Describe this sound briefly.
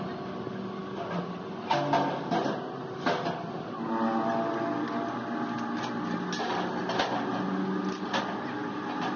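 Steel fabrication noise in a metal workshop.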